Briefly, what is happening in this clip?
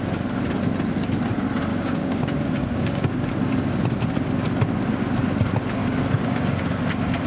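Miniature railway train on the move: the small engine of the locomotive runs steadily, with frequent sharp clicks from the wheels on the track.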